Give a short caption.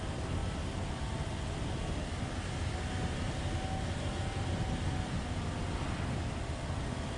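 Motor vehicle driving on a road: steady engine and road noise, the engine's pitch drifting slowly up and down.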